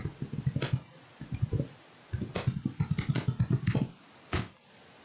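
Typing on a computer keyboard: quick runs of keystrokes in several bursts, with a lone keystroke near the end.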